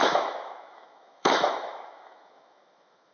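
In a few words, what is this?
pistol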